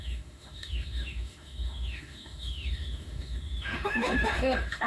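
Chickens calling: short calls falling in pitch, repeated about twice a second, then louder clucking from about four seconds in.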